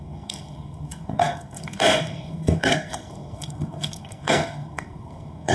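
A kitchen utensil knocking sharply against the rim of a saucepan and bowl about six times at uneven intervals, as thick pastry cream is scraped out and dropped into a bowl of almond cream.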